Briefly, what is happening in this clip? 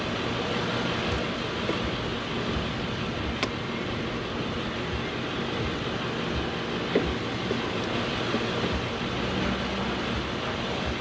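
Steady motor-vehicle and road-traffic rumble, with a few light clicks.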